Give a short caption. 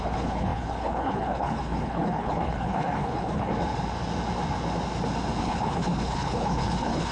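Electric commuter train running at speed, heard from inside the front car: a steady rumble of wheels on rail with occasional sharp clicks.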